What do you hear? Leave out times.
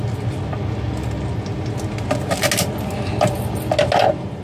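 Tap water runs in a steady stream over live crabs being washed.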